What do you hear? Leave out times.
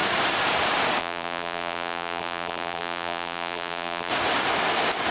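Rain pouring down steadily: a loud, even hiss without breaks.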